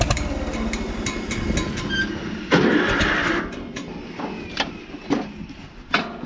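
Farmall M-TA tractor's four-cylinder engine starting and running, with a surge about two and a half seconds in and then falling away. The tractor is running nearly out of fuel.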